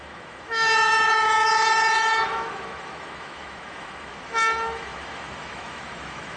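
Diesel locomotive horn: one long blast of about a second and a half, then a short toot about two seconds later, over a steady low rumble as the train approaches.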